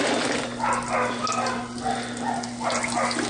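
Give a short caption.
Cornmeal-coated fish fillets frying in hot oil in a pan on a wood-fired stove.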